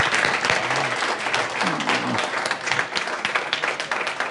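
Congregation applauding: sharp hand claps, loudest in the first second, thinning to scattered clapping that fades away.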